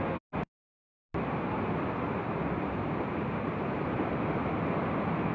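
Steady rushing noise of heavy typhoon rain and wind over floodwater, with no distinct events; the sound cuts out completely for about a second near the start.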